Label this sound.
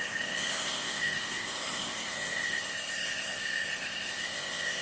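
RC helicopter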